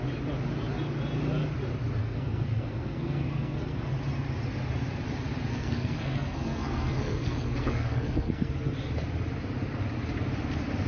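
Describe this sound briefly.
City street ambience: steady traffic noise from road vehicles, with passersby talking.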